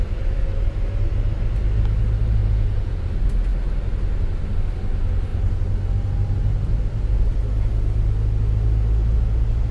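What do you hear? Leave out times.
MCV-bodied double-decker bus heard from the upper deck while under way.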